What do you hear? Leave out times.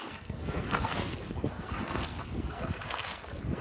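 Wind buffeting the microphone in uneven low gusts.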